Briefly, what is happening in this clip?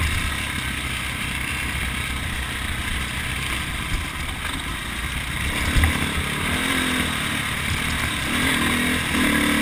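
Dirt bike engine running on a trail ride, heard through a helmet-mounted camera along with wind and rattle, its pitch rising and falling with the throttle.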